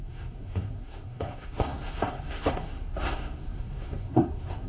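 Spoon stirring and scraping butter and powdered sugar against a stainless steel bowl, in faint, irregular strokes and light taps.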